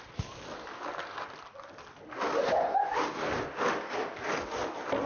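Several people whooping and shouting together, loudest from about two seconds in, after a quieter start with a low thud.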